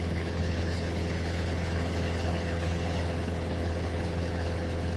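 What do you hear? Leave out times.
Single-engine light aircraft's engine and propeller droning steadily in cruise, heard inside the cabin: a deep, unchanging hum with a constant higher tone over it.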